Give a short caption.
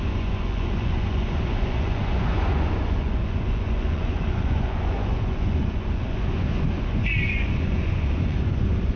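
Steady wind and engine rumble of a motorcycle riding along a highway, with a vehicle horn honking several times.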